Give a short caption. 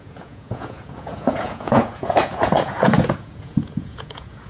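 Clicks, knocks and rattles of a Planet Eclipse Geo3 paintball marker and its compressed-air tank being handled and fitted together.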